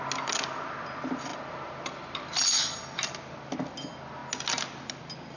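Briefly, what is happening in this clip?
Steel plates and friction discs of an Oliver OC-46 crawler's steering clutch pack clinking as they are stacked one by one over the toothed hub into the clutch drum.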